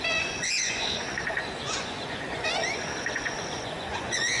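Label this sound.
birds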